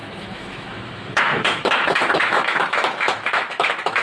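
Group of people clapping by hand, starting suddenly about one and a half seconds in with a sharp crack and going on as dense, irregular claps, over a steady background hubbub.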